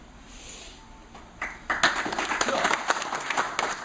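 A small group clapping in applause, starting about one and a half seconds in as a quick run of many claps that keeps going.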